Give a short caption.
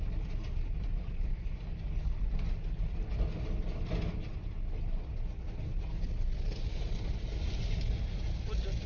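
Inside the cab of a Mahindra Bolero pickup driving slowly over a rough gravel road: a steady low rumble of engine and tyres, with rattling and occasional knocks from the cab as it jolts over the uneven surface.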